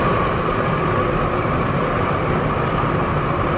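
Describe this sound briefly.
Steady, loud road traffic din with a constant whine running through it.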